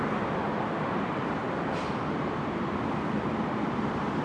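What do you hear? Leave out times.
Steady roar of traffic.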